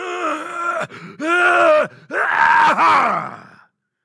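A man's loud, drawn-out groaning cries in three long swells, imitating a manifesting demon. The second rises and falls in pitch, and the last is held and then trails away, acting out the manifestation peaking and dropping off as the spirit leaves.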